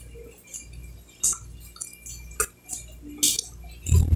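Fingers working food on a glass plate for hand-eating, with a few light clinks against the glass about a second apart. Near the end comes a louder, muffled sound as a handful of food goes into the mouth.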